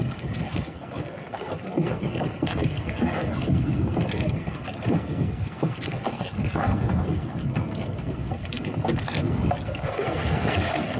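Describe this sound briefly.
Sea water sloshing and slapping against the hull of a small wooden fishing boat, rising and falling with the swell, with wind on the microphone and occasional sharp knocks.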